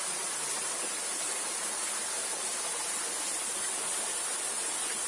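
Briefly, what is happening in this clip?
Waterfall pouring down a rock face and splashing into a shallow pool: a steady rush of falling water.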